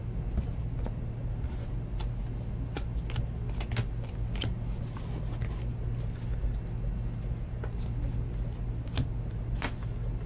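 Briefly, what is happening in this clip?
Trading cards being handled and flipped through one by one: scattered light clicks and slides of card stock at irregular moments, over a steady low hum.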